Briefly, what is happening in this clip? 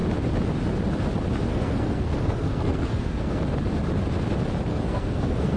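Steady road and wind noise from a moving car, with wind rumbling on the microphone; an even, low-heavy rush with no breaks.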